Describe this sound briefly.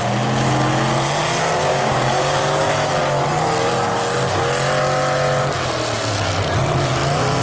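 Several demolition derby cars' engines revving up and down at once, their pitches rising and falling over and across each other as the full-size cars push and ram in the arena. A steady crowd din runs underneath.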